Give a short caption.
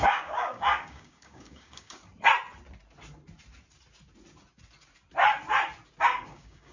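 Dog barking in short bursts during play.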